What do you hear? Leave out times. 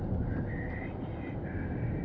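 Engine and road noise inside a moving car's cabin: a steady low rumble that grows louder and eases off again.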